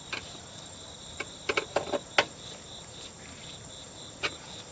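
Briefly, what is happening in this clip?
Small hand ratchet clicking in short bursts as the bolts holding the window glass to the regulator are tightened, with crickets chirping steadily behind.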